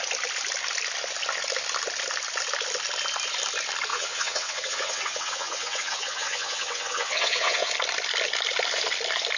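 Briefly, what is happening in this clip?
Water trickling and pouring steadily from a fountain spout into a small pond.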